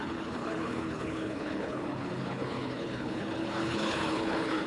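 A pack of short-track race trucks' engines running at racing speed, getting louder about four seconds in as trucks come by close.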